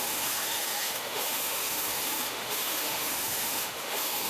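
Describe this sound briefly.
Jobsite table saw running and ripping a walnut board into narrow strips.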